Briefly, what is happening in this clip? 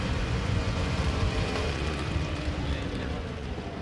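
Yamaha RX135's two-stroke single-cylinder engine under way, pulling up through the gears.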